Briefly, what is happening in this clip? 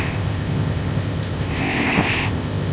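A sleeping cat snoring.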